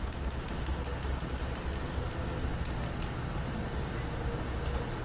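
Fine wire-mesh strainer being tapped by hand to sift milk powder, a quick even run of light ticks, about five or six a second, that stops a little over three seconds in.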